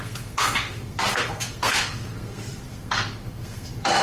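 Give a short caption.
A string of short sharp clatters and knocks, about nine in all.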